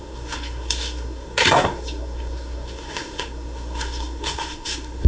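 Kitchen handling sounds: a dinner plate is set down on the counter with a sharp clatter about one and a half seconds in, followed by scattered light clicks and knocks over a low steady hum. Near the end a heavy thump comes as the camera is handled up close.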